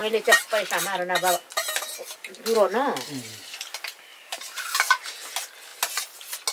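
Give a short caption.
Spoons scraping and clinking against steel dinner plates as people eat.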